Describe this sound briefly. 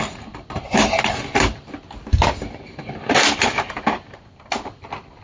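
Scattered clicks, taps and rustling of things being handled.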